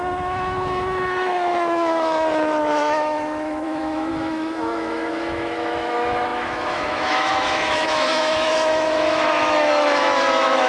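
Racing motorcycle engines running at high revs, their pitch sinking and then rising again as the bikes go through the bend. The sound cuts out briefly just after the start, and near the end several bikes are heard together, louder.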